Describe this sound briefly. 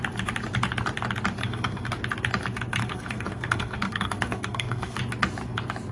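Typing on an FL-Esports MK870 tenkeyless mechanical keyboard with lubed Gateron Milky Yellow linear switches, PBT Cherry-profile keycaps and foam and tape mods.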